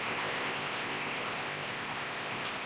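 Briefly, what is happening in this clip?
Heavy rain pouring down, a loud, even, steady hiss.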